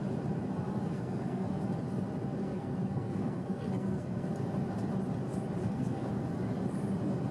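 Steady, loud cabin noise of an airliner rolling along the runway just after landing, with engine and rolling noise blended into one low, even rumble.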